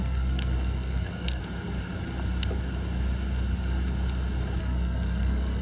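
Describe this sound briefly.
Underwater sound picked up by an action camera in its waterproof housing on the seabed.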